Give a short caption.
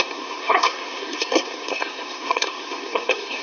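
Clay being chewed with the mouth closed: faint, irregular crunches and small clicks.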